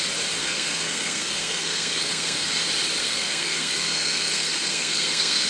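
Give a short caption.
Hot air rework station blowing a steady hiss of air from its nozzle onto a circuit board, heating the solder to lift off a small diode.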